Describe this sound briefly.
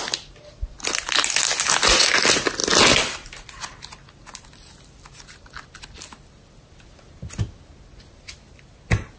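Plastic wrapping and slime tubs being handled and opened by hand: crackly crinkling and tearing of plastic film in bursts, with quiet gaps between.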